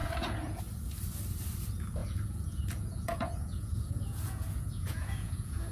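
Long metal ladle stirring a large aluminium pot of boiling rice porridge, with a sharp click of metal on the pot about three seconds in, over a steady low rumble.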